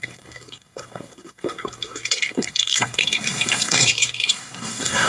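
A person drinking from a bottle: liquid sloshing and swallowing, with scattered clicks and knocks as the bottle is handled, the sharpest about four seconds in.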